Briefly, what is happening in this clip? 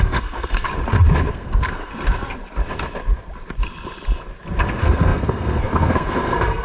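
Wind and water noise on a small outrigger fishing boat at sea, with scattered knocks and clicks as fishing rods and line are handled to sort out a problem with the line.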